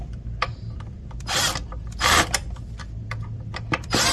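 Cordless drill with a socket bit driving the lock-washered mounting bolts of a scooter's trunk, in about four short noisy bursts.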